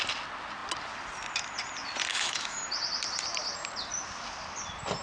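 Close-up handling of a plastic bag and drink bottle: crinkling and scattered clicks. A small bird sings a short, fast trill about three seconds in.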